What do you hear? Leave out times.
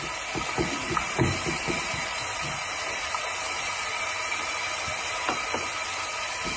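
Diced onion and red pepper sizzling in olive oil in a nonstick saucepan, a steady hiss, while a plastic spoon stirs and scrapes them, knocking against the pan now and then.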